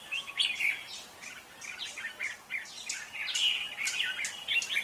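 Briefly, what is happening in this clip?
Red-whiskered bulbuls singing and calling back and forth, a continuous run of short, bright chirps and warbled phrases, as a caged decoy bulbul and a wild bird answer each other at a trap.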